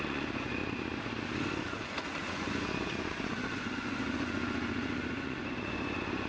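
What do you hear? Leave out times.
Triumph Scrambler 1200 XC's 1200 cc parallel-twin engine running while riding, heard raw from the bike. Its note rises and falls in steps several times as the throttle opens and closes and the gears change.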